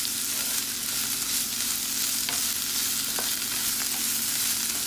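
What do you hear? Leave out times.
Diced bell peppers and onion sizzling in hot oil in a nonstick frying pan, stirred with a wooden spatula that scrapes and taps the pan now and then.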